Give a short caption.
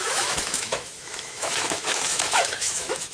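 Plastic sleeves crinkling and rustling, with scattered clicks from a metal clip hanger, as rolled diamond paintings are lifted and carried away. A dog whimpers in between.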